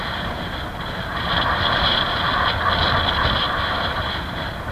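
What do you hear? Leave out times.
Bicycle coasting downhill on an asphalt lane: tyres rolling and wind on the camera's microphone, a steady rushing noise that swells and fades a little.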